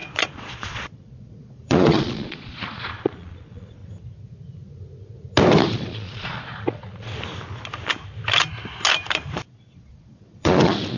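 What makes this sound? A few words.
rifle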